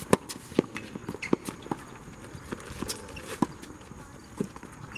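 Tennis balls struck by racquets and bouncing on a hard court during a baseline warm-up rally: a string of sharp pops at irregular intervals, the loudest about a third of a second in.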